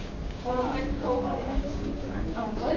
neoscenes: book sale at school
MO, USA, 25 February 2010